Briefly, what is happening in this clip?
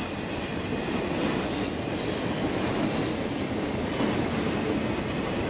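Intermodal freight train of trailers on flatcars rolling steadily past on a curve, with wheels rumbling over the rail and high-pitched flange squeal coming and going.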